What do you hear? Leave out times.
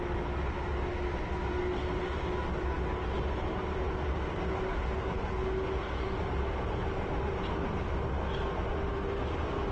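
Southeastern electric passenger train running between stations, heard from on board: a steady rumble of wheels on rail with a humming whine that rises slightly in pitch.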